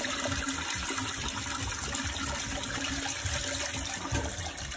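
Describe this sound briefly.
Toilet flushing.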